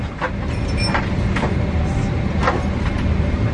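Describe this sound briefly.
Steady low rumble inside a Boeing 777-300ER cabin on the ground.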